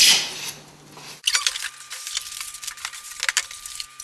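Cardboard box being opened: a loud scraping rustle of cardboard at the start. Then comes a run of short, sharp crinkles and crackles as the packing material and insert are handled.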